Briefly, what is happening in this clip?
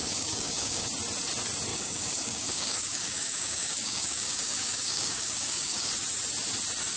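Steady hiss of an automatic pipeline welding arc running continuously around a pipe joint.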